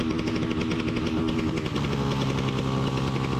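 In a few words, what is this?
motorcycle engine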